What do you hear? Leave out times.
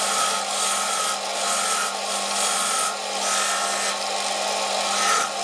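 JET JWL-1443 wood lathe spinning a silverberry goblet while a steel chisel cuts under the captive ring, a steady scraping hiss of steel on wood.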